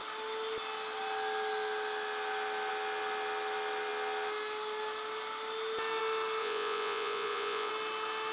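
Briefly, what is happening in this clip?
Router running at high speed, a steady whine whose pitch drifts slightly as the bit cuts rabbets into the wood.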